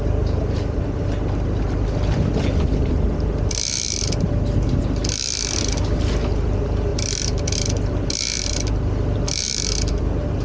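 Fishing reel's ratchet clicking in short bursts as line is pulled off to let a balloon float drift out, about six pulls in the second half. Under it runs a steady low rumble.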